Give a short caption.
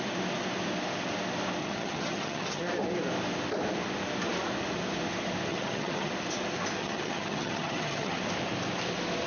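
Gogopress 600-GP rotary heat press running: a steady mechanical hum with a constant thin high-pitched whine and a few faint clicks.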